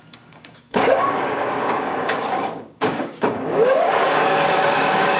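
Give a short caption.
Metal lathe: metallic clicks and clatter as the three-jaw chuck is tightened on a brass piston.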